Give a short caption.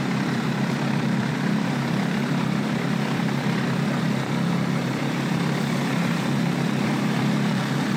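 Pressure washer engine running steadily, with the hiss of high-pressure water from a rotary surface cleaner spraying brick pavers.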